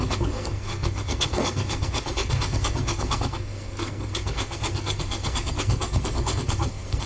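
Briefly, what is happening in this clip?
Lottery scratch card being scratched off in quick, even strokes, rubbing away the coating over the play area.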